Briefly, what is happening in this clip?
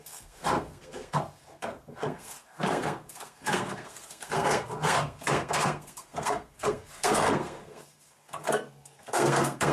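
Hammer blows along the cut sheet-metal edge of a car body, worked into a safety edge.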